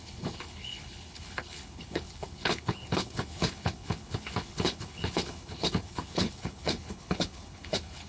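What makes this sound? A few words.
knocks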